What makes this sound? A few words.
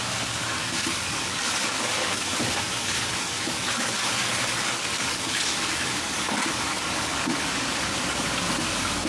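ambience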